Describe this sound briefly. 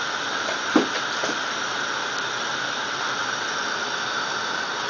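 Steady hiss of a lit gas hob burner heating a glass beaker of linseed oil.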